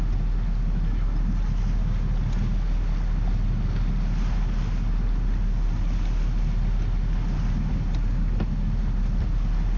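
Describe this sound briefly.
Sport-fishing boat's engine running with a steady low rumble, wind buffeting the microphone, and water churning and splashing against the hull where a hooked blue marlin thrashes alongside.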